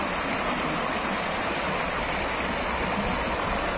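A small creek running over stones: a steady rushing of water.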